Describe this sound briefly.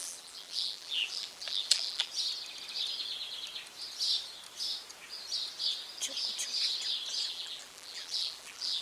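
Songbirds chirping and singing: many short high chirps with a few rapid trills now and then.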